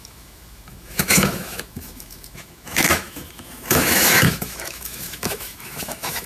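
Packing tape on a cardboard box being slit with a pocket knife and torn, in several short rasping strokes, the loudest about three and a half seconds in, followed by lighter rustles of the cardboard flaps being opened.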